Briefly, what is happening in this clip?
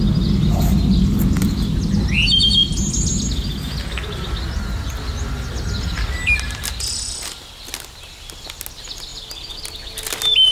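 Small birds chirping here and there, with the knocks and clatter of dry sticks being dropped into a wicker basket.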